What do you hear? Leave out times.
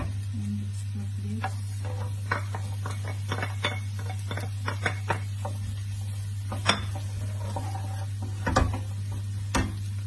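Wooden spoon stirring chopped onion frying in butter in a non-stick pan, with irregular knocks and scrapes of the spoon against the pan over a steady sizzle. A steady low hum runs underneath.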